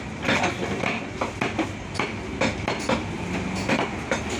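A butcher's large knife chopping beef into cubes on a wooden chopping block. There are about nine sharp chops at an uneven pace, with a short pause about three seconds in.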